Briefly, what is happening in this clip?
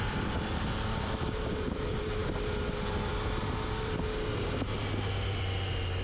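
Yamaha XSR900's inline three-cylinder engine running through its stock exhaust, with a mild 'sewing machine' sound. Its pitch rises and falls again and again as the throttle opens and closes, under a constant rush of riding wind on the microphone.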